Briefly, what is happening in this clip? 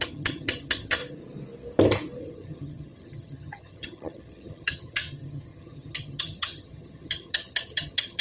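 Rapid light tapping of a tool on the metal parts of a 30 bore MP5-pattern gun, seating a part into place.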